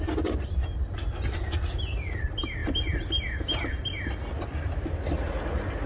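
A bird singing a quick run of about six down-slurred whistled notes, over scattered light clicks and knocks of hand work, the loudest knock about half a second in.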